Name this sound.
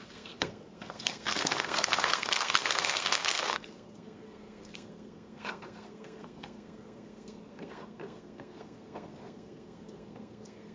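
knife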